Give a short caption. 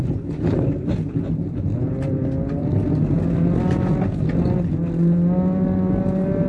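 Honda Civic folkrace car's engine racing hard, heard inside its stripped, roll-caged cabin.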